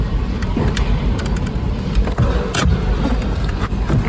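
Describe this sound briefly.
Sharp hard-plastic clicks as wiring plugs are seated on the back of a BMW X5 F15 climate-control and radio panel.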